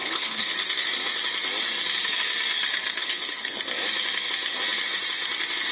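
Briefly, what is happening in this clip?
Several vintage motocross bikes' small engines idling and being blipped at the starting gate, a dense fast buzzing with short rises and falls in revs.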